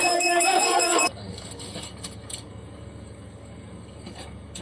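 Aarti being sung over a steadily ringing bell, both cutting off abruptly about half a second in. After that there is only low room noise with a few faint clicks and taps.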